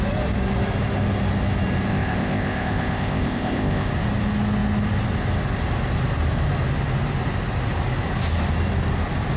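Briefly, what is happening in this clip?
Boom crane truck's diesel engine running steadily, driving the hydraulics as the boom hoists a rooftop air-conditioning unit; its hum shifts a little in pitch.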